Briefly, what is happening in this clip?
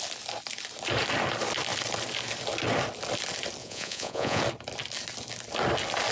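Blocks of fresh gym chalk being crushed and squeezed by hand, played back sped up. The result is a dense, unbroken run of crisp crackling and crunching with a few short pauses.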